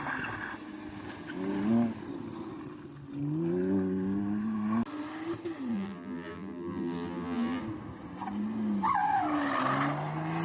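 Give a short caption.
Rally cars' engines revving up and down through the gears as they take tight corners, in several short clips cut together.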